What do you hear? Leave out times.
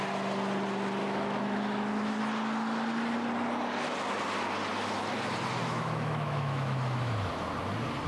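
BMW 540i (E34) 4.0-litre V8 engine pulling hard, the revs climbing again and again through the gears with drops between.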